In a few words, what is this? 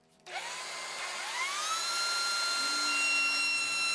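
router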